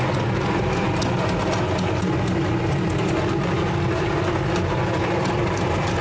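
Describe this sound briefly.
Small stone grain mill running steadily, grinding maize into cornmeal: a continuous low mechanical hum and rumble.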